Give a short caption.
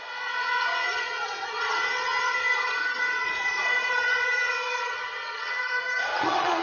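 Basketball game sound in a large sports hall: the ball bouncing and play going on, with voices.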